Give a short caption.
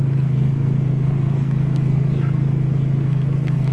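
A steady low hum, like a motor running, fills the background. Over it come several short peeps that fall in pitch, from young Barred Rock, Rhode Island Red and sex-link chickens.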